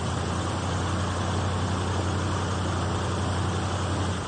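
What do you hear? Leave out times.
Airboat engine and air propeller running steadily.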